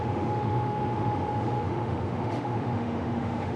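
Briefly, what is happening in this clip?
Running river water washing and trickling around a kayak as it is paddled.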